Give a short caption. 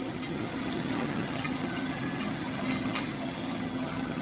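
Hobart P-660 60-quart commercial mixer running with its dough hook turning in an empty stainless bowl: a steady motor and gearbox hum with a few light clicks.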